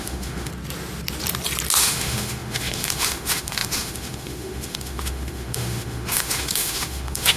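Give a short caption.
Thick green slime being squeezed, stretched and folded by hand, giving many sharp sticky clicks and pops.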